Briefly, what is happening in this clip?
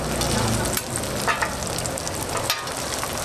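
Meat patties and eggs sizzling in oil on a flat-top griddle, a steady crackling hiss.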